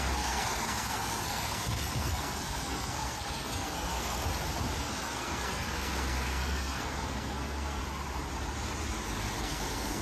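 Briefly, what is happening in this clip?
City street traffic.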